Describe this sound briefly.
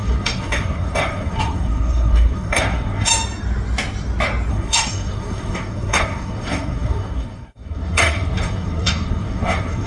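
Repeated sharp clicks and knocks from a steel pull-up station as a man does pull-up reps on it, a few of the knocks louder, over a steady low hum.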